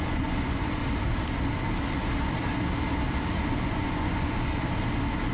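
Steady road and engine noise inside a moving pickup truck's cab, a low, even rumble.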